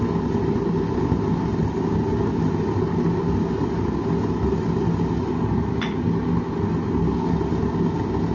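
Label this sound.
forge burner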